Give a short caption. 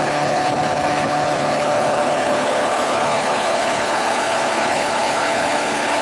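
Newly installed Mercruiser 140 hp boat engine running steadily.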